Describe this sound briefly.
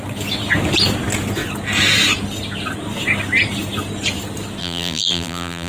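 House crows feeding on grain spread over concrete: wings flapping as they hop and jostle, with sharp clicks of beaks pecking the ground and a few short high chirps.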